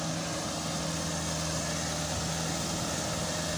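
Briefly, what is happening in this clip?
Mahindra diesel tractor engine running steadily while working hard to pull a heavily loaded soil trolley, enough to lift its front wheels.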